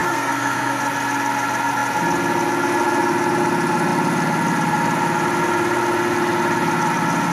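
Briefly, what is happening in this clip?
Fanuc Tape Center Model D CNC mill running with an end mill cutting steel, its spindle giving a steady whine.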